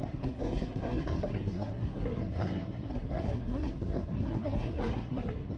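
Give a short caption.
Passenger coaches of an express train rolling past on departure: a steady rumble of wheels on rails, with repeated sharp clicks as the wheels cross the rail joints.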